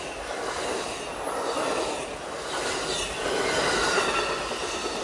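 Amtrak Superliner bilevel passenger cars rolling past at close range, a steady rumble of wheels on the rails with a faint high squeal of wheels.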